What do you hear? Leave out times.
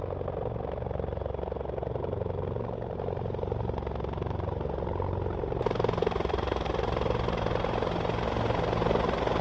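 Several military utility helicopters flying in, their rotors beating steadily under a thin high whine.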